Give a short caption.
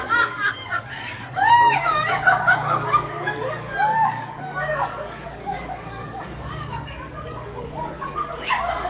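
Women's voices laughing and calling out.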